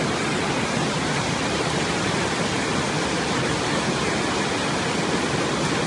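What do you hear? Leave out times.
Heavy downpour: rain pouring steadily in a dense, even hiss that does not let up.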